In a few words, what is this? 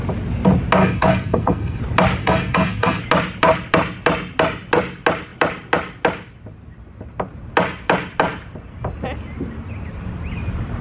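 hammer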